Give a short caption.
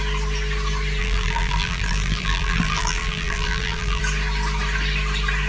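Aquarium filter running: a steady trickle of water with small bubbling specks over a low steady hum.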